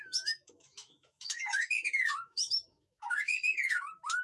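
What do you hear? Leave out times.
White-rumped shama (murai batu) singing loud, varied phrases of whistles, chatters and fast rattling notes, with short breaks between phrases.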